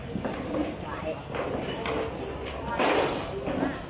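People talking in the background while they work by hand at pots and bowls, with light clacks and knocks, and one loud, sharp knock or clatter about three seconds in.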